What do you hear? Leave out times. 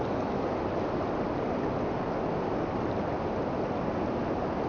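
River water flowing over a rocky bed: a faint, steady rush.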